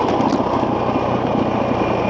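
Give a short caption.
Enduro dirt bike engine running steadily under way on a rough trail, heard from a helmet camera.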